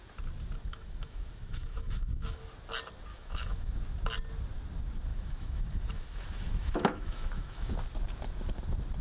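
Wind buffeting the microphone, with scattered light clicks and knocks as a propane regulator and its brass fittings are handled on a 20 lb propane cylinder. The sharpest click comes about six and a half seconds in.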